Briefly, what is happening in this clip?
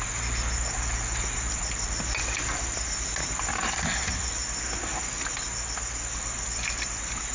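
Steady high-pitched drone of forest insects, with a few sharp clicks and knocks of a plastic ladle against a metal cooking pot and enamel plate as soup is served.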